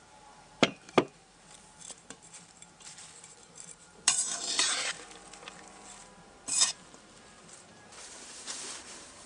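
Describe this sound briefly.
A salad being mixed in an enamel bowl with a utensil: a series of sharp knocks and clinks against the bowl, and short stretches of scraping and rustling as the vegetables are tossed.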